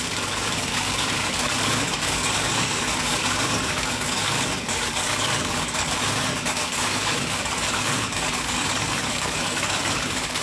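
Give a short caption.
Big Thunder Marine race boat's high-performance engine with open injector stacks idling, a loud, steady, rhythmic low rumble.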